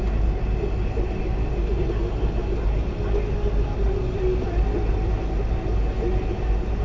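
Semi truck cruising at highway speed, heard from inside the cab: a loud, steady low drone of the diesel engine and road noise, with a wavering hum in the middle range.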